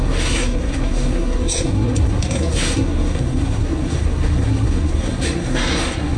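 A few brief metallic clicks and clinks as a short length of motorcycle roller chain is handled against a threaded steel rod, over a steady low hum.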